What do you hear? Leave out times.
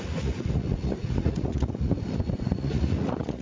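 Electric mountain-railway train wheels rumbling and knocking over the rails, quieting as the train slows into a station.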